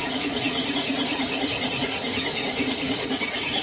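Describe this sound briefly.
Boring bar of a cylinder boring machine cutting a cylinder bore in a cast-iron engine block, giving a steady high-pitched squeal over a lower machine hum.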